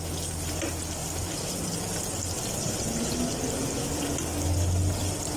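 Diced onions sizzling in oil in a nonstick pan as they sauté toward translucent, stirred with a spatula, with a couple of sharp clicks of the spatula against the pan.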